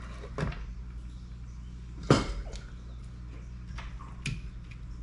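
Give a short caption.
Small hand tools, wire strippers and side cutters, being handled and set down on a wooden desk. Scattered clicks and knocks.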